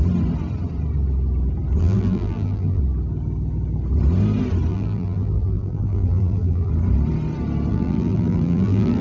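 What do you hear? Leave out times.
GM 4.3-litre V6 engine idling and being revved, heard from inside the cab.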